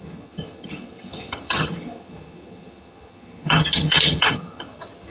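Steel spoon clinking and scraping against a small plate and a mixing bowl while spice powder is spooned out. There is one clink about one and a half seconds in, then a quick run of clinks near four seconds.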